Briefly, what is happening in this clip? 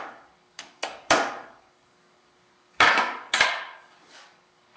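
Small hammer tapping on metal.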